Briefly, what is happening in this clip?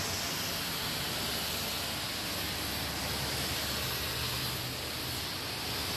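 Pressure washer wand spraying a high-pressure jet of water onto wet concrete and the underside of a car: a steady, loud hiss with water spattering off the surface.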